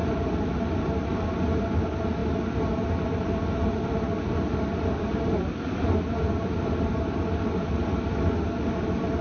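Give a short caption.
Gas furnace burners firing, a steady loud roar of the gas flames with the steady hum of the draft inducer blower running over it.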